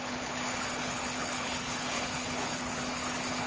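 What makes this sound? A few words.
locomotive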